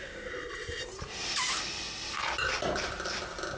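A wine taster slurping a sip of red wine, a short hissy draw of air through the wine, followed by a few light clinks as the wine glass is set down on a hard tabletop.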